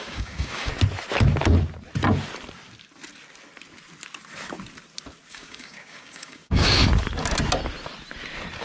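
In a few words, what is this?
fishing net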